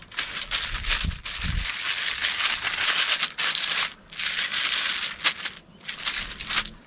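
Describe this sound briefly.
Plastic cooking bag crinkling and rustling in bursts as fish is sealed inside it.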